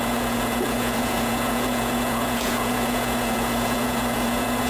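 Steady low electrical hum, with one sharp click about two and a half seconds in.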